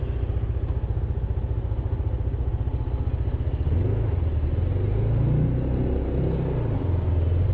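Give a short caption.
Scooter engine running as the scooter rides off, with road and wind noise.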